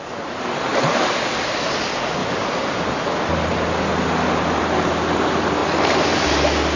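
Ocean surf washing onto a beach, fading in at the start and swelling with incoming waves about a second in and again near the end. A low steady hum comes in underneath about halfway.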